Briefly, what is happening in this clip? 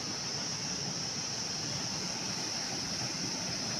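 Stream water rushing steadily.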